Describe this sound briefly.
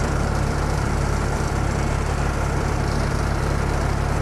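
A motor running steadily at one constant speed: a low, even drone with a thin steady whine above it.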